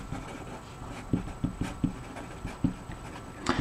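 Felt-tip marker writing on paper: faint, short scratching strokes, irregularly spaced.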